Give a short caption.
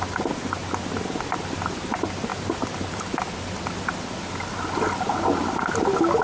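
Underwater reef sound: scattered sharp clicks and crackles.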